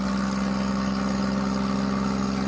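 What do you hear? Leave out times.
A tractor's diesel engine running at a steady speed.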